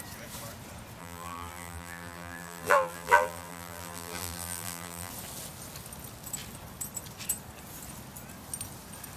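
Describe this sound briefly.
Dogs barking in play.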